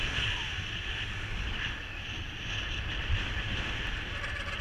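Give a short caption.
Wind rushing over the microphone of a BMX coasting fast down a paved road, with tyre noise on the asphalt. The rush swells and eases as the speed changes.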